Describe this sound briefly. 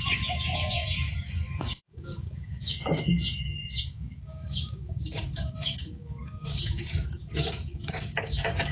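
Irregular metallic clicks and clinks of hand and tool work inside the opened crankcase of a Kubota ER100 diesel engine.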